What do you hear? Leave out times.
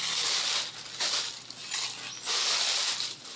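Thin packing paper crinkling and rustling in irregular surges as it is pulled and crumpled off a mug being unwrapped.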